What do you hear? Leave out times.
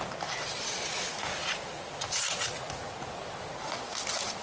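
Pages of a handmade booklet of eco-dyed paper being turned by hand: quiet rustles and crisp paper flicks.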